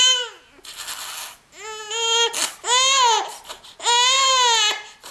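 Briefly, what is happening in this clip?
Baby fussing and crying, pitched whines that rise and fall.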